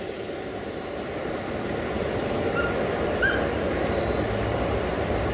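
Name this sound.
cricket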